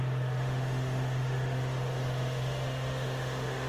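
Honda GX35 four-stroke engine on a small kayak outboard running steadily at high throttle, pushing the loaded boat along; the sound holds at an even pitch and level.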